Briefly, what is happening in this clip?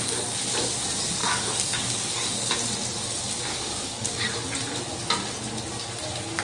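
Sliced shallots and garlic sizzling in hot oil in a nonstick wok, the first sauté of the aromatics. A steady frying hiss, with scattered light taps and scrapes of a wooden spatula stirring them.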